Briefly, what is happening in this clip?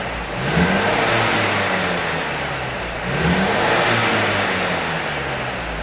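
Mercedes-Benz C300 coupe's 2.0-litre turbocharged four-cylinder free-revving over and over, each rev climbing sharply and falling back.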